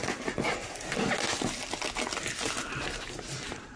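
Plastic shrink-wrap crinkling and tearing as it is pulled off a cardboard product box, with small crackles and clicks that die away near the end.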